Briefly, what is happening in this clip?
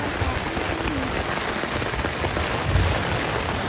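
Heavy rain falling steadily, an even hiss of downpour on the flooded street.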